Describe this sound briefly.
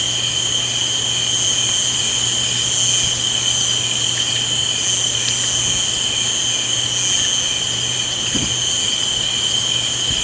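Night chorus of crickets and other insects: steady high trills with a faster pulsing chirp beneath them, over a low steady hum.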